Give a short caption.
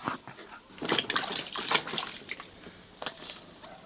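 Close-up sounds of hands peeling and seeding a roasted red pepper.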